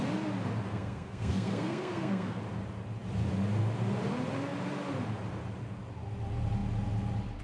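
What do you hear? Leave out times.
1966 Ford Mustang's engine idling with repeated throttle blips.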